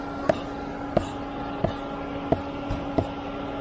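Even hammer taps on the concrete pump line, about one every two-thirds of a second, tapping along it by ear to find where a concrete plug has blocked the line. Under them the pump truck runs with a steady hum.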